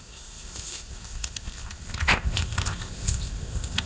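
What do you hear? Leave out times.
Handling noise from a cardboard mini-LP CD sleeve and its paper inserts: scattered taps, scrapes and rustles of card and paper.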